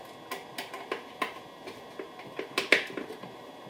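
Scattered light clicks and taps at irregular intervals, the loudest just before three seconds in, from hands working on the hardware of a rotating lazy susan corner-cabinet shelf.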